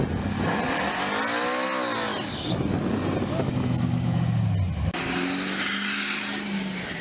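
A sequence of engines. A car engine cruises steadily, heard inside the cabin. Then a classic muscle car's engine revs up and falls back and runs on. From about five seconds in, a diesel pickup truck accelerates hard with a rising turbo whistle as it blows thick dark exhaust smoke.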